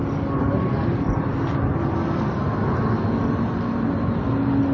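Road traffic: a steady hum of passing vehicles and engines.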